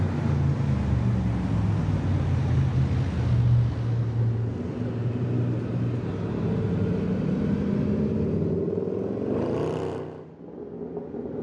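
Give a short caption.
Mercedes-Benz C63 AMG's V8 exhaust as the car accelerates through corners, revs climbing and falling.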